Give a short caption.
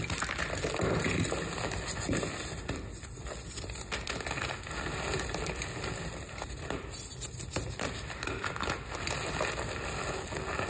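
Reformed white gym chalk being crushed and crumbled in the hands, a continuous string of soft crunches and crackles as the pressed blocks break apart into powder, with sharper cracks now and then.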